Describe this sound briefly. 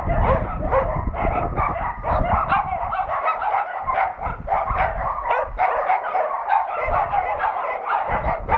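A pack of dogs and puppies barking and yapping all at once, in a constant overlapping chorus with no pause.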